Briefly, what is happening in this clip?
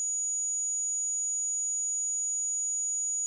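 A pure 6817 Hz sine-wave test tone, one steady high-pitched tone held unchanged.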